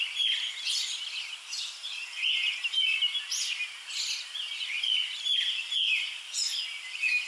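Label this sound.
bird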